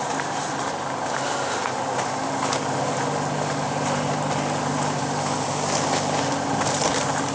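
Steady low hum of a distant motor engine, with faint scattered crunches of footsteps on a dirt path.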